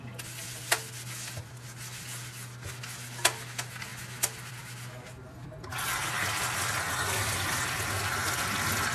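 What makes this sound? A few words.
running water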